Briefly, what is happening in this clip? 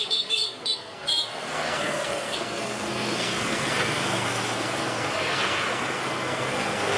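Street traffic: vehicles passing one after another, swelling and fading.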